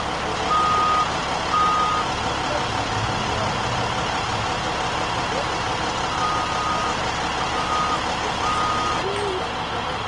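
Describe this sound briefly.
A heavy truck's engine running.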